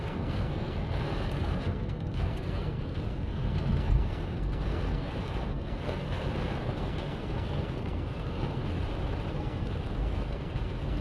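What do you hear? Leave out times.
Heavy rain and hail hitting a car's roof and windshield, heard from inside the cabin over steady road noise.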